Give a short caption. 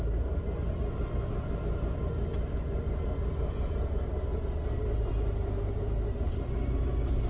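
Volvo B9TL Wright Gemini double-decker bus under way, heard from the upper deck.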